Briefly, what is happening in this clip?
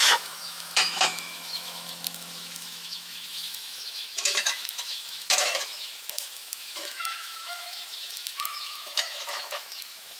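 Campfire crackling with scattered sharp pops, and a knife shaving kindling from a split log. An aluminium can of Suntory The Premium Malts beer is snapped open at its pull tab with a short hiss, the loudest sound here.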